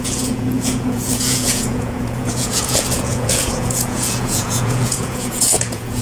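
Wrapping paper and plastic wrap crinkling and rustling in quick, irregular handfuls as a bouquet is wrapped and a ribbon tied around it, with a louder crackle about five and a half seconds in. A steady low hum runs underneath.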